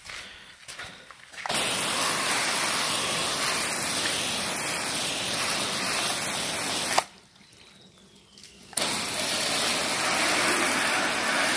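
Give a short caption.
Water spray hissing against a car's body panels in three spells that start and stop sharply.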